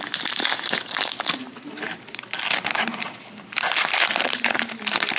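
Foil wrapper of a trading-card pack crinkling and tearing as it is ripped open by hand, in irregular bursts, loudest about three and a half seconds in and again near the end.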